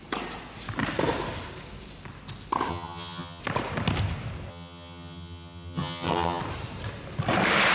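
Tennis rally in an indoor arena: a series of sharp racket strikes on the ball and ball bounces, each with a short echo. About three-quarters of the way through, the crowd bursts into loud, steady applause as the point ends.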